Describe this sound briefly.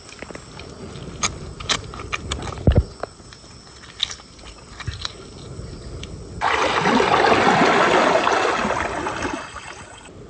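Small clicks and taps of a stick and a lime against a stone mortar of chili paste.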